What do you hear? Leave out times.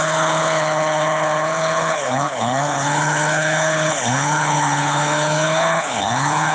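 Two-stroke chainsaw cutting into a coconut palm trunk at high revs.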